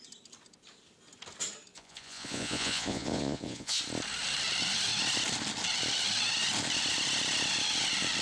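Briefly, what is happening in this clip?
Small electric motor of a cheap RC buggy whining as the buggy spins donuts. The pitch rises and falls over and over.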